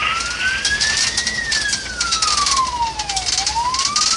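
Fire engine siren wailing, heard from inside the cab of a Scania CAS 20 fire tender: the pitch climbs slowly, falls over about two seconds and starts climbing again. The truck's engine and road noise run underneath.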